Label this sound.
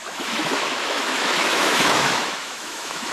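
ocean waves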